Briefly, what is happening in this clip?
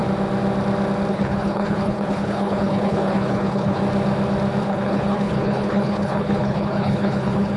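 DJI Phantom 2 quadcopter's brushless motors and propellers humming steadily in flight, heard close up from the camera on the drone.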